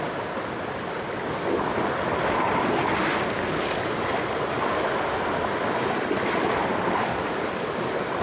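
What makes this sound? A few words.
ocean waves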